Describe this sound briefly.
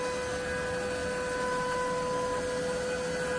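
Haas CNC mill's high-speed spindle machining a small spacer with the machine door open.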